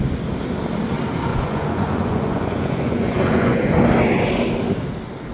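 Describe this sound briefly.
Traffic passing on the highway.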